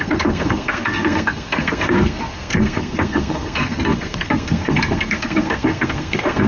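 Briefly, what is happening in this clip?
Underwater, irregular clicks, taps and scratches of crabs' shells and claws on the wire mesh of a crab trap and its bait cage, heard through the camera housing, over a low murky water rumble.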